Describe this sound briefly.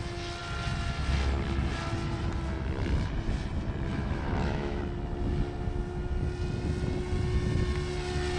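Goblin 700 radio-controlled helicopter flying: a steady whine from its motor and main rotor.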